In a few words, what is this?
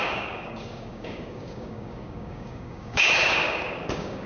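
baseball bat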